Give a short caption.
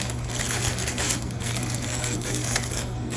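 Soft crinkling and small clicks as a wooden bead garland and its packaging are handled, over a steady low hum.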